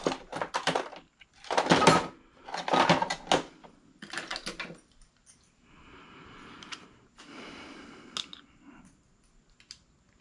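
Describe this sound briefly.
Metal hand tools and small engine parts clinking and rattling in several short bursts.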